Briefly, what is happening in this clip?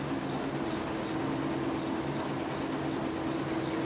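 Multi-head computerized embroidery machine running, its many needle heads stitching together in a fast, even clatter over a constant mechanical hum. It is loud and steady throughout.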